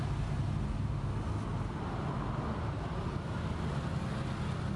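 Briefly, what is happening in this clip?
Steady low rumble of motor vehicle engine and road noise.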